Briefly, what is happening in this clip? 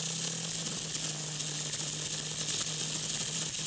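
A vehicle's engine running under way, with wind and road noise on a camera mounted on the outside of the vehicle.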